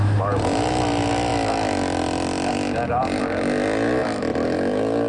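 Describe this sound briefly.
Small open-wheel dirt-track race-car and ATV engines idling and revving, their pitch wandering slowly up and down over a steady low hum.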